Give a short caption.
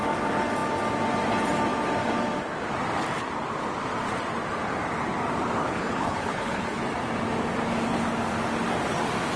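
A train of empty coal hopper cars rolling past on steel rails: a loud, steady wheel-on-rail noise.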